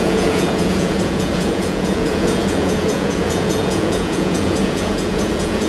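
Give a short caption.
Autorack freight cars of a long manifest train rolling past, a steady rumble of steel wheels on the rails with a regular clicking over the rail joints.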